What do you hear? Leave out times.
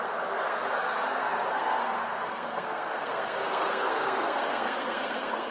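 Steady city street traffic noise, with cars going by that swell and fade gently.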